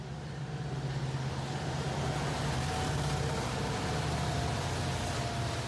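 Diesel locomotives at the head of a BNSF coal train, among them an EMD SD70MAC, passing close by with a heavy, steady engine drone. The drone builds to its loudest around the middle and eases slightly near the end as the locomotives go by.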